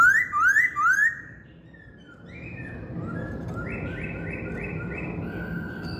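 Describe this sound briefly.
Caged black-throated laughingthrush (poksay hongkong) singing.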